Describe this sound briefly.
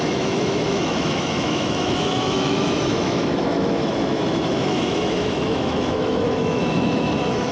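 Electric dirt bike's QS138 mid-drive motor whining as it is ridden, its pitch rising and falling with throttle and speed over a steady rush of noise.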